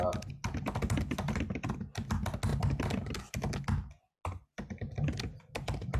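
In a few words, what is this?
keyboard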